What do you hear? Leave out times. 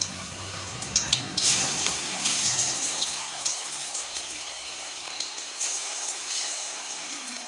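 Marinated chicken 65 pieces deep-frying in hot oil: a steady sizzle with sharp pops now and then, slowly getting a little quieter.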